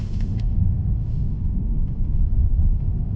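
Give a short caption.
Steady low rumble of a minibus's engine and road noise heard from inside the cab while driving.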